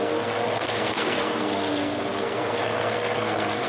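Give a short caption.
Bissell CleanView upright vacuum running on carpet, its motor hum stepping up and down in pitch as it is pushed back and forth. There is a light crunch and crackle of confetti and small debris being sucked up.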